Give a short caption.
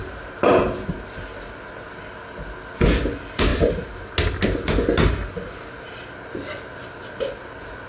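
Hands working a ball of dough on a floured wooden board: irregular thumps and pats.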